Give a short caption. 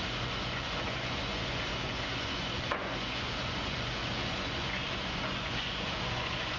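Steady din of sawmill machinery running, a band sawmill and edger at work.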